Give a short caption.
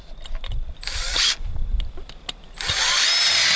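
Cordless drill driving a roofing screw through a round metal stress plate and the metal drip edge into the roof deck.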